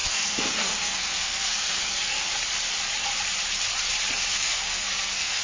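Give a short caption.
Cauliflower florets sizzling in hot oil with fried onions in a nonstick kadai. The hiss starts suddenly as they go in and eases off slowly. A wooden spatula stirs them, with a few knocks against the pan.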